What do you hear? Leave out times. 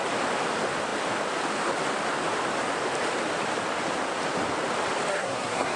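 River rapids rushing over rocks: a steady, unbroken wash of white water.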